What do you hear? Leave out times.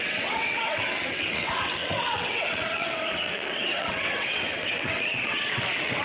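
Live game sound of basketball: a ball bouncing on a hardwood court, with players' and spectators' voices mixed in throughout, in a large gym hall.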